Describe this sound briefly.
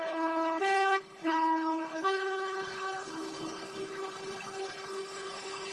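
Truck air horns sounding almost without a break as a convoy of lorries rolls past, several horns at once.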